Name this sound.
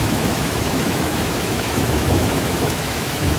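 thunderstorm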